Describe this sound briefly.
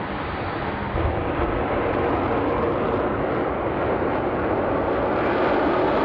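Two jet dragsters' jet engines at full power during a side-by-side drag race pass.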